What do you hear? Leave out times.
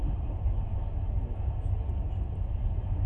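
Moving train heard from on board: a steady low rumble of wheels on rails.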